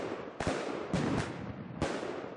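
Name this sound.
firework battery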